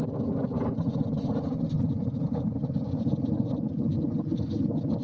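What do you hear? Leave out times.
Motorcycle engine running steadily while riding, with wind noise and road rumble from cobblestones on the bike-mounted camera's microphone.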